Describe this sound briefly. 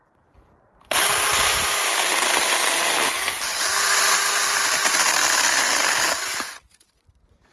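A few quick hatchet chops on a branch.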